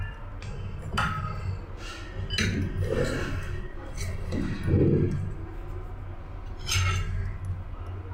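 A few light clicks and clinks of kitchenware around a ceramic serving bowl, the sharpest near the end, over a low steady hum.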